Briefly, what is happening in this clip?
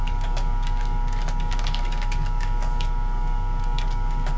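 Computer keyboard typing and clicking in irregular runs, over a steady low hum.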